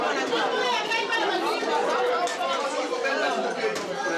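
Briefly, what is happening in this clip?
Many people talking at once: overlapping conversation, with several voices going together and none standing out.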